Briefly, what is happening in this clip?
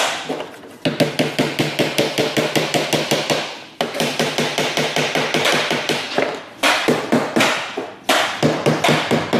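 Mallet hammering on larch floor boards, knocking the tongue-and-groove planks of a hot-tub bottom together: many sharp wooden knocks in quick runs.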